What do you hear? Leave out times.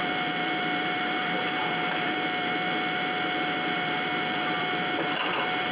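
Steady background hiss with a faint constant electrical whine, broken by a few light clicks and taps, about four spread through, from hands shaping cookie dough and handling a plastic tub of dough.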